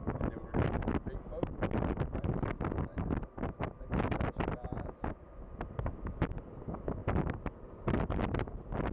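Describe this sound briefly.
Wind buffeting the camera microphone in irregular gusts from the motion of an open golf cart, with a man's voice heard now and then through it.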